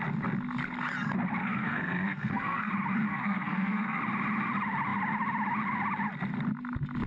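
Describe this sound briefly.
Radio-controlled car's motor whining, its pitch rising and falling with the throttle, as it drives across wet sand and through shallow lake water, with water churning and splashing.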